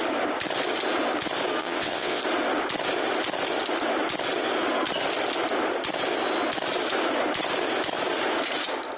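A DP-12 12-gauge double-barrel pump shotgun fired in a rapid string, a shot roughly every half second, with steel targets ringing from the hits.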